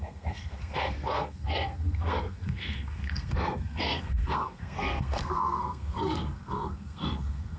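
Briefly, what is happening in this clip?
A person's breathy, irregular puffs and gasps close to the microphone.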